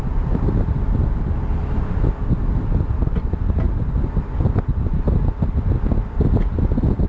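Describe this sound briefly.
Wind buffeting the microphone high up on a ship's mast: a loud, uneven low rumble.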